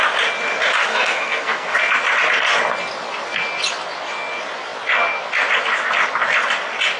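A vehicle's reversing alarm beeping, one short high beep roughly every two-thirds of a second, stopping about four and a half seconds in, over an irregular crackling hiss.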